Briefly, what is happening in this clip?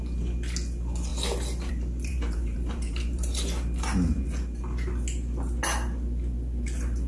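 Spoons, chopsticks and forks clinking now and then against bowls and plates during a meal, with chewing and the slurping of ramen noodles.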